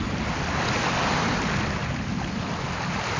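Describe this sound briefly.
Small waves washing onto the beach.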